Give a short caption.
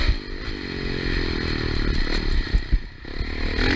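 Motocross bike's engine heard close up from on the bike during a race, revving hard and rising and falling in pitch again and again as the rider works the throttle and gears.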